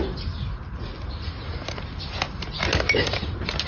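Metal hoof-trimming tool clicking and knocking against a donkey's overgrown hoof: a couple of sharp clicks at first, then a louder cluster of knocks about three seconds in.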